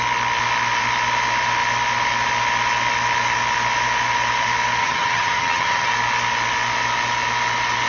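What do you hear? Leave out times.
Vacuum pump running steadily with a constant hum and a high whine, holding the chamber at a deep vacuum of about 15 microns.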